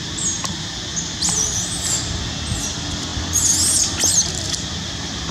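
Baby macaque squealing in high, wavering squeaks, three short bouts with the longest about three and a half seconds in: distress calls of an infant whose mother is walking away.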